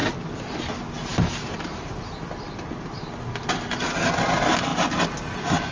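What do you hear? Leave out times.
Cardboard shipping box being opened by hand: a small blade cutting and scraping along the packing tape, with scattered sharp taps and knocks on the cardboard.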